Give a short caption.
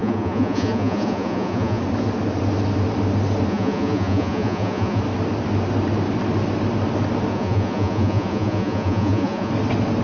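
Steady low mechanical hum.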